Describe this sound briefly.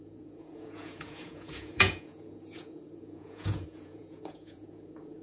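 Raw fish pieces being laid into a stainless steel pot over sliced vegetables: soft wet thuds.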